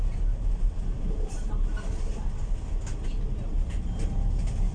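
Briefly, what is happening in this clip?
Cabin sound of an Alexander Dennis Enviro500 MMC double-decker bus on the move: a steady low engine and road rumble, with a humming drone that shifts in pitch as the bus changes speed, and occasional brief knocks and rattles from the body.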